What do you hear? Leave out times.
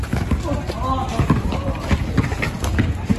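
Footsteps and irregular clicking of someone walking over dry ground and pavement, with faint distant voices in the background.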